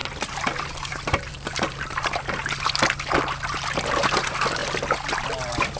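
Water splashing, sloshing and trickling as peeled wood apples are rinsed by hand in a metal basin and lifted, dripping, into a plastic basket, with many irregular small splashes.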